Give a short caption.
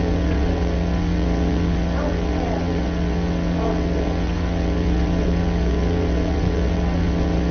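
Steady low electrical mains hum, with faint, scattered, indistinct sounds above it.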